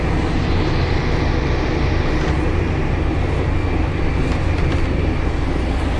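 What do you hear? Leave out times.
Scania K280 city bus under way, heard from inside the passenger cabin: a heavy low rumble with the diesel engine's drone slowly rising and falling in pitch as the bus drives.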